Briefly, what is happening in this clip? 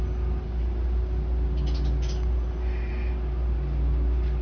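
YR-880 diesel railcar running, heard from inside the driver's cab: a steady engine and wheel rumble with a few sharp clacks over rail joints.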